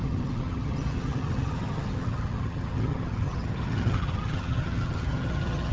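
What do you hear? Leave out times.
Street traffic: vehicle engines running and passing by, a steady rumble that swells and fades.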